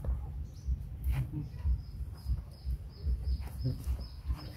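A bird chirping: short, high, thin notes repeated about two or three times a second, starting about a second in, over a faint low outdoor rumble.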